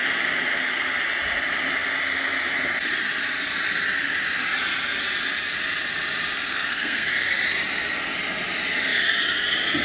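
Water hissing steadily out of a 3D-printed hose-end garden sprayer running on a garden hose.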